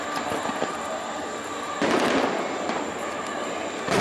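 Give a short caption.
Fireworks bursting.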